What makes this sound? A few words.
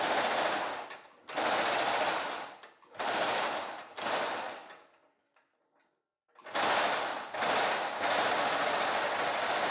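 power hammer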